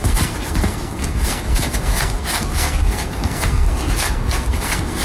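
Quick, irregular light taps of football boots touching a football and stepping on artificial turf during ball-mastery footwork, a few touches a second, over a low rumble.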